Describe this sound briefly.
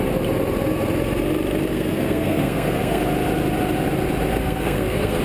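Rental go-kart engine heard onboard, its pitch rising and falling as the kart speeds up and eases off through the corners, with a steady rush of noise underneath.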